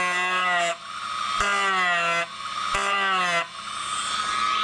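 Rotary tool with a metal cut-off disc grinding a flat spot into a metal wheel axle for a set screw. The motor's whine sags in pitch through each pass as the disc bites and slows it, then jumps back up at short breaks, three or four times.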